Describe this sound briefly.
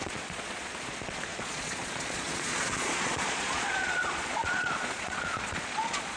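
Steady rain, with heavy drops striking an umbrella overhead as many sharp separate taps.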